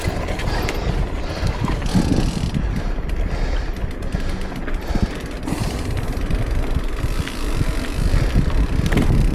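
Mountain bike rolling downhill on a paved road: wind buffets the microphone in a steady low rumble, with the tyres' hum and scattered clicks and rattles from the bike's drivetrain and frame.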